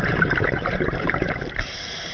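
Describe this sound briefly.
Scuba diver breathing through a regulator underwater: a short high hiss from the demand valve on each inhale, alternating with a longer, louder rush of bubbling exhaust air on each exhale. About four breaths in all.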